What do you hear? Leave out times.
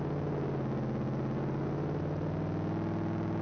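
Sport motorcycle engine running at low revs, heard onboard.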